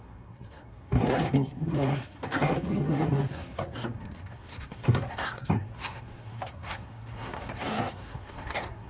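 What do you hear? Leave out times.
Irregular metal clinks, knocks and scrapes of a socket wrench and steel exhaust pipe being handled and worked under a car.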